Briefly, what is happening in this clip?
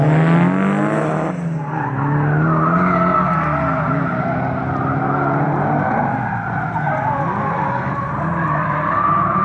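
Drift cars' engines.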